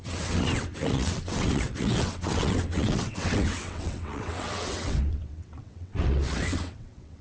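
Fabric rustling and swishing in a quick run of strokes as a hand and a kitten play on a bedsheet, then a short lull and one more rustle near the end.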